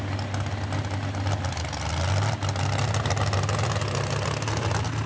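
A pulling truck's engine running with a steady low drone, slightly louder a little past two seconds in.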